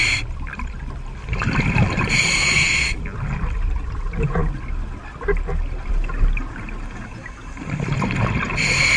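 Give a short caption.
Open-circuit scuba regulator breathing underwater.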